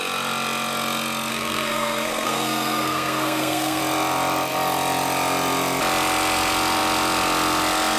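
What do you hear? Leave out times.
Handheld jigsaw cutting a laminated fiberglass sheet.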